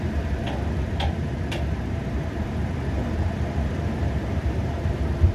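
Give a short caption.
Kitchen range-hood extractor fan running with a steady whirring hum, with a few light clinks of a utensil against a metal frying pan.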